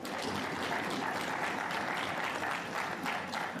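Audience applauding, a steady patter of many hands clapping that stops near the end.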